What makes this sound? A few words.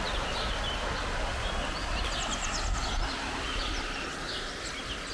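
bird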